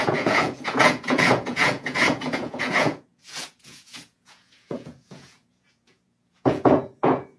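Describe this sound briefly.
Hand plane shaving the high spots off a cherry board.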